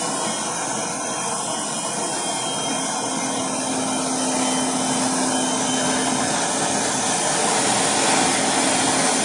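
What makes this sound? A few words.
gas torch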